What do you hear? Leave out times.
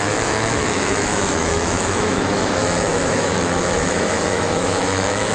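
A pack of Yamaha racing motorcycles revving hard through a corner, with many engines overlapping in wavering pitch.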